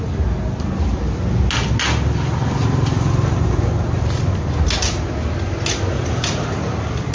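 Glass clinking twice as a pane is set down on other glass on the cutting table, then a run of short sharp cracks as pliers nibble and snap small pieces off the edge of a scored glass pane.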